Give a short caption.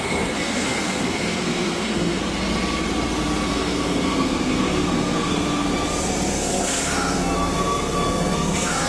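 Kintetsu electric train pulling into the station alongside the platform.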